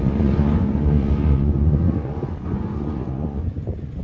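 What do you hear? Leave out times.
Off-road vehicle engines running and revving as the rigs drive past on sand.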